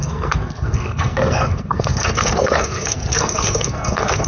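Dogs play-wrestling at close range: brief dog vocal sounds mixed with scuffling and a string of short knocks and clicks.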